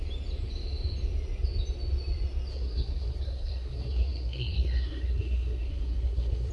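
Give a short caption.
Woodland ambience: several small birds chirping and singing in short phrases, scattered throughout, over a steady low rumble.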